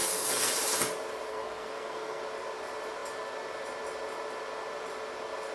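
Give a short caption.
Stick welding tack welds on a steel-tube frame.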